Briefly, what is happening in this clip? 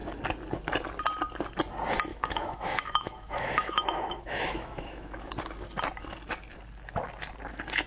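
Close-miked eating sounds: wet chewing and slurping from a bowl, with irregular small clicks of chopsticks against a ceramic bowl.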